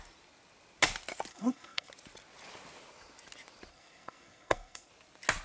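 Axe chopping a dry branch laid on a wooden stump, splitting it lengthwise for kindling: about five sharp strikes, the second followed by a brief crackle of splintering wood.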